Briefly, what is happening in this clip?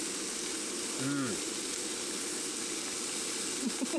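Steady sizzling hiss from a hot frying pan on a gas camp stove.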